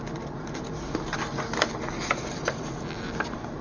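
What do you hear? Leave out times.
Paper sticker sheets being handled: scattered light clicks and rustles as stickers are peeled from the sheet and pressed onto a planner page.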